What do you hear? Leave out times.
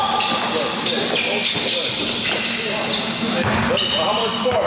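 A basketball being dribbled and bouncing on an indoor court floor during a pickup game, echoing in a large gym, with players' voices calling out over it.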